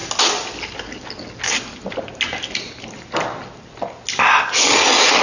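A person slurping oil-splashed noodles off chopsticks and chewing, in several short slurps and then one long, loud slurp near the end.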